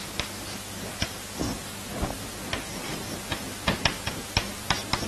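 Chalk tapping and scraping on a blackboard as an equation is written: faint, irregular sharp taps, about fifteen of them, with soft room tone between.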